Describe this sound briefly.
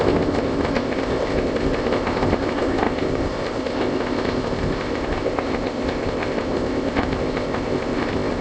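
E-bike tyres rolling over a gravel track with a steady crunch and rumble, with wind on the microphone.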